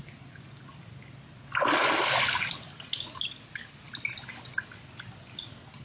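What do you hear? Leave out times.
Shallow stream water splashing and sloshing in irregular bursts, stirred by a stick and hands among submerged tree roots at the bank.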